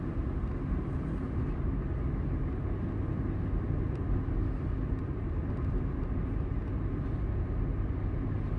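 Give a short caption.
Car driving along a road, heard from inside the cabin: a steady low rumble of engine and tyres.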